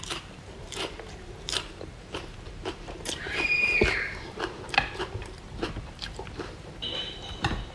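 Close-miked chewing of a fresh raw green sprig, likely purslane: a string of crisp crunches and wet mouth clicks. Twice a brief high squeak, about three and a half seconds in and again about seven seconds in.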